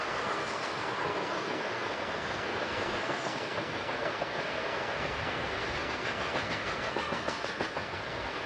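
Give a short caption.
Tank cars of a molten sulphur unit train rolling past close by, their wheels clacking rhythmically over the rails in a steady, continuous run.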